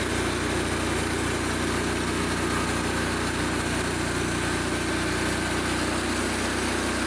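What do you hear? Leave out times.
Wood-Mizer LX150 band sawmill running under load, its engine going steadily as the band blade cuts lengthwise through a cherry log.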